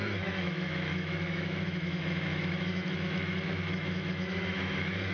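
DJI Phantom quadcopter's electric motors and propellers buzzing steadily in flight, heard from the camera on the drone itself. The pitch shifts briefly at the start and again near the end as the throttle changes.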